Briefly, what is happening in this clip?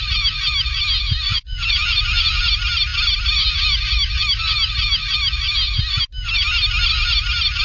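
A dense flock of gulls calling without pause, many short harsh calls overlapping.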